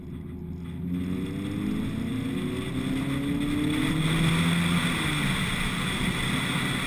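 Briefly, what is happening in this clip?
Lotus Elise S1 111S's Rover K-series four-cylinder engine, running on bioethanol, pulling under load on a climb.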